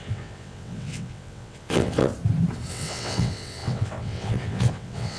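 A kitchen cupboard door knocks shut with two sharp knocks about one and a half seconds in, followed by soft footsteps on a wooden floor and light handling rustle.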